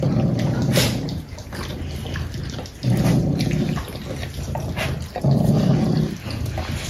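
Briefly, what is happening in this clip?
Low, buzzy rumbling from a resting pet.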